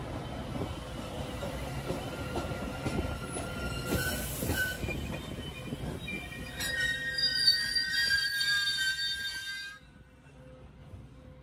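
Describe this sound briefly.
Metra commuter train's bilevel passenger cars rolling past the platform with a steady rumble and high metal squeals as the train slows.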